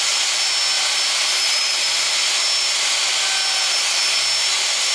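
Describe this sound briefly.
Makita 3612 plunge router with a 1/4-inch spiral fluted bit running at full speed, a steady high whine, as it cuts a mortise in lyptus hardwood, the bit meeting some resistance.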